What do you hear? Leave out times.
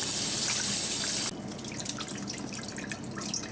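Tap water from a pull-out sink hose running into a pot of water while hands scrub and splash a sturgeon head under the stream.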